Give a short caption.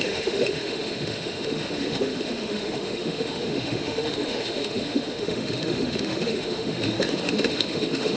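Continuous underwater bubbling from air streaming out of a diving helmet, a steady rush of water with dense small crackles and no breaks.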